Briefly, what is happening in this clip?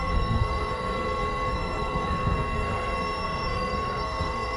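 Steady electric whine made of several high tones over a low rushing hum: the hydrogen fuel cell drive and ancillary equipment of a converted ADL Enviro400 double-decker bus running while the bus stands still.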